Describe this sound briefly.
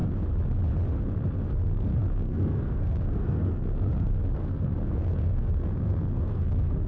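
Saturn V rocket engines burning: a loud, steady, deep rumble that holds without a break.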